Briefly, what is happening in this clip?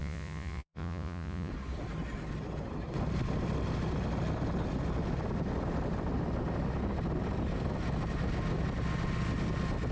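Steady engine rumble with wind and road noise from vehicles moving along a road.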